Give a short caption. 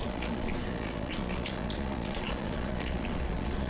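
Fingers mixing and squeezing rice with mashed potato on a stainless steel plate.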